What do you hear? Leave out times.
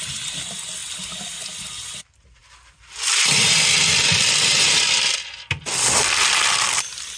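Tap water running over clay pebbles in a plastic colander. After a short break, wet clay pebbles are poured from the colander into a glass tank in three loud, rattling pours that start and stop abruptly.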